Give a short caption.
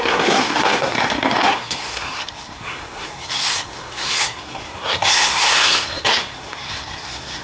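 Stiff bristle broom sweeping gritty, sandy jointing compound across porcelain patio slabs.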